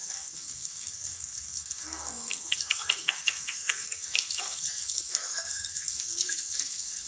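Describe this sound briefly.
Black-capped lory giving three short whistled chirps that rise and fall.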